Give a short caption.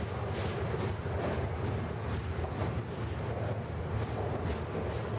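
Double-stack intermodal freight cars rolling past close by: a steady rumble of steel wheels on rail with rapid clicking over rail joints, and now and then a faint high wheel squeal.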